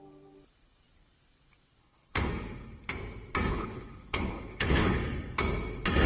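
Hammer blows on a steel punch driving at a rivet in a rusty steel dagger clamped in a vise: after a quiet pause, about nine sharp metallic strikes, roughly one every half second to second. A rotary tool's faint hum fades out at the start.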